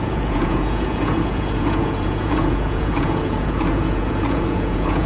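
Automatic Play-Doh screw extruder running: a steady mechanical hum with a light click repeating about every two-thirds of a second.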